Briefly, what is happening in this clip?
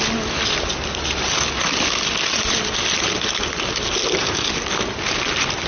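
Dry leaves, twigs and grass rustling and crackling as a hand pushes through the undergrowth beneath a fallen log, in several short, irregular spells.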